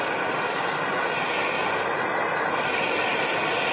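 Handheld MAPP gas blowtorch burning with a steady hiss.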